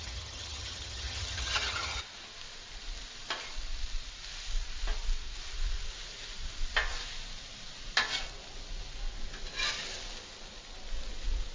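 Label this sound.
griddle spatula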